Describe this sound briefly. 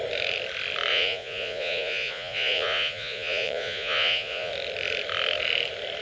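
A dense chorus of many frogs calling after rain, continuous and overlapping: a lower steady band of croaking with higher, rapidly pulsed calls over it.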